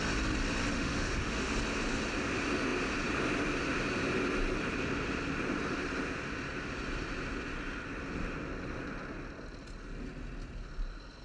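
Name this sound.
motorcycle engine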